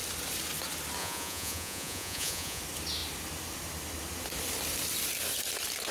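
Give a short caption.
Citrus leaves rustling, with a few light clicks and snaps, as a hand reaches into a kumquat tree's branches, over a steady low background hum.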